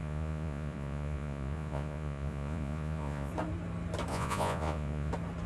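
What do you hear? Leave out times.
A steady low motor hum.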